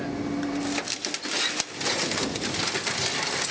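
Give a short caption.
Refuse truck's rear compaction mechanism crushing a washing machine in the hopper: a continuous din of cracking, crunching and snapping metal and plastic.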